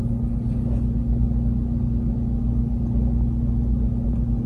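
Steady low hum with a faint even hiss: room tone.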